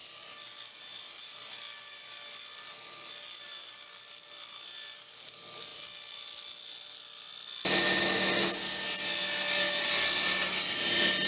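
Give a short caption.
Table saw running and ripping a long sheet of beadboard plywood, the blade cutting steadily through the wood.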